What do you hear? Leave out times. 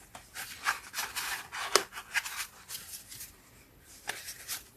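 Paper pages and tucked-in photo flaps of a handmade junk journal being turned and handled: crisp rustling and crinkling in irregular spells, with a few short quiet pauses.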